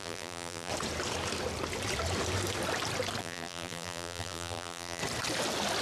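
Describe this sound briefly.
River water trickling and lapping along a stony shoreline. Scattered clicks and crunches of footsteps on pebbles run through it.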